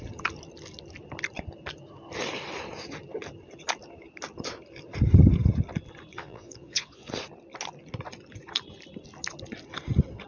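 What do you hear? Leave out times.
Close-miked eating of tilapia fish curry with rice by hand: wet chewing and mouth clicks, with the squelch of curry-soaked fingers in the food. A few heavier low thuds stand out.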